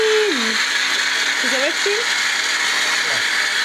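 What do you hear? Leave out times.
Personal bullet-style blender running loudly and steadily while whipping cream.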